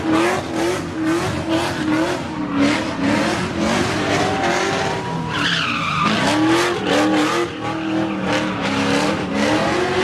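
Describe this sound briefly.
Car doing a burnout: the engine revs up and down again and again over the screech of spinning tyres.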